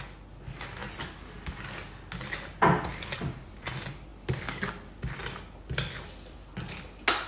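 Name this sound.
spatula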